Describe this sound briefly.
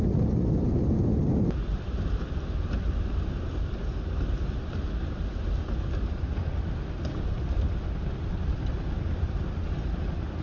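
Kinetic sound sculpture of hundreds of small DC motors rattling inside cardboard boxes, making a dense, rain-like pattering rumble.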